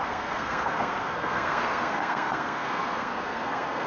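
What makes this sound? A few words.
traffic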